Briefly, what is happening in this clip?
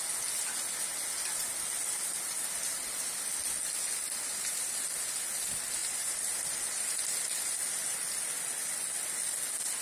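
Steady rain falling on the street and rooftops, a constant even hiss.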